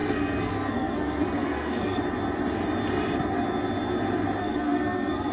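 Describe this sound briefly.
Dental lab micromotor handpiece running at high speed, its bur grinding through the connectors of a milled pre-sintered zirconia disc to cut the crowns free. It gives a steady whine, with high squeals that come and go as the bur bites into the zirconia.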